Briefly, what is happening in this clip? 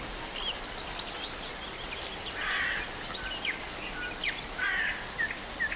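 Forest ambience: scattered short bird calls and chirps over a faint steady hiss.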